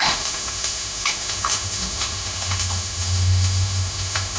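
Asparagus sizzling as it sautés in a frying pan while it is stirred with a wooden spoon, with a sharp click just after the start and a few lighter clicks and pops scattered through.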